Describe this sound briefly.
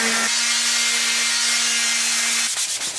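Sandpaper sanding a round wooden mallet head cut from a baseball bat's barrel: a loud, steady scratchy hiss in two long spells, with a humming tone underneath that sags in pitch now and then.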